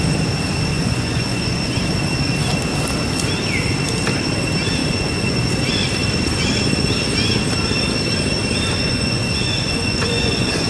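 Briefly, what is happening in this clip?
Outdoor ambience: a steady high-pitched whine with overtones over a low rumble.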